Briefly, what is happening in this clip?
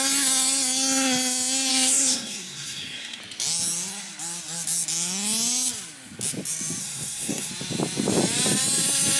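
Small two-stroke petrol engine of a large-scale RC buggy revving hard and easing off under throttle.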